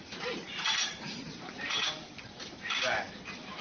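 Barbell bench press reps, each marked by a short sharp sound about once a second.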